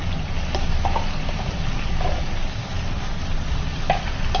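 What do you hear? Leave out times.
Chicken frying in a pan as ground masala paste is added and stirred in, with a steady sizzle and a few sharp clicks of the spoon against the pan.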